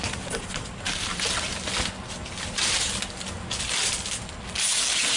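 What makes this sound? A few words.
plastic bag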